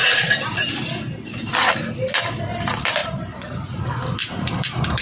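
Hands handling wires and plastic heat-shrink tubing: rustling at first, then a run of short sharp clicks, about three a second, in the second half.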